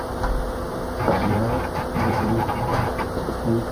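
Room tone with a steady faint electrical-sounding hum, and indistinct voices in the background now and then.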